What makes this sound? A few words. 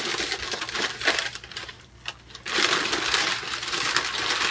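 packaging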